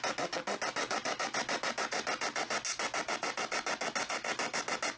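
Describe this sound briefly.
Spirit box sweeping through radio frequencies.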